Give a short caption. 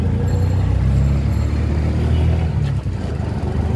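Small engine of a CNG auto-rickshaw running steadily as it drives along, a low drone heard from the passenger seat, with passing street traffic around it.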